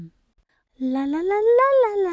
Sound effects > Human sounds and actions
The act of clearing throat, then singing lalalalalalala